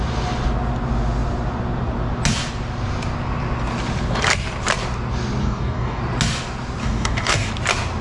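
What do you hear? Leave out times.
Bug-A-Salt 3.0 salt gun firing repeatedly: about fifteen sharp snaps at irregular intervals, some in quick pairs, over a steady low background rumble.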